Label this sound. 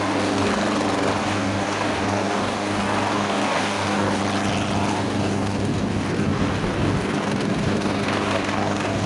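helicopter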